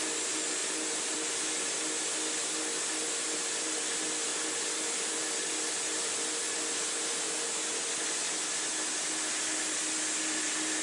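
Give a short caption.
Electric motor of a forage chopper running at speed: a steady hum over an even rushing noise, unchanging throughout.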